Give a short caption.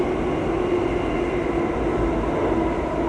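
Interior running noise of a Singapore Downtown Line MRT train in motion: a steady rumble with a constant whine.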